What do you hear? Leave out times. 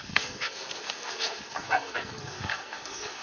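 A dachshund and a small fluffy dog play-fighting, with low growling and grunting, scuffling and many short clicks.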